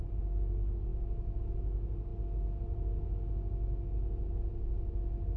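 Steady low rumble and hum of a Liebherr LHM 550 mobile harbour crane's machinery, heard from inside the operator's cab, with a few constant tones over it, as the spreader is hoisted.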